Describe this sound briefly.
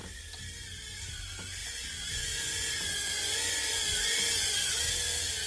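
Tiny Whoop FPV drone's small motors and propellers whining, the pitch wavering up and down with the throttle.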